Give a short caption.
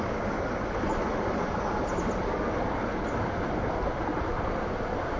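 Shallow stream water running over rocks: a steady rushing.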